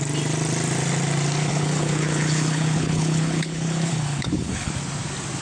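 A motor vehicle engine running steadily with a low hum that weakens about three and a half seconds in. Two sharp clicks come close together around that point.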